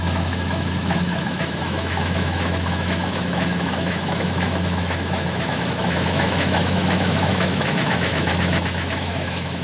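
Kubota DC70 Plus combine harvester's diesel engine running steadily under load while cutting and threshing rice, a low drone with a dense mechanical rattle above it.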